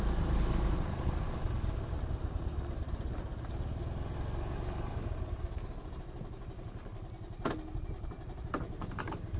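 Motorcycle engine running with a low rumble that slowly dies down, with a few sharp clicks about seven and a half and eight and a half seconds in.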